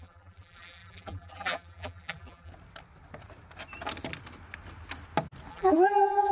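A bloodhound howling: one long, loud note that rises briefly and then holds a steady pitch, starting about five and a half seconds in. Before it there are only faint clicks and rustles.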